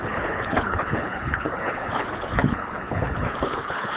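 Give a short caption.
Walking footsteps and handheld-camera bumps, irregular low thumps, on a wet stone path and stone stairs, over a steady outdoor background hiss of light rain.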